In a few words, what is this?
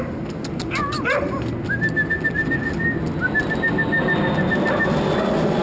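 dog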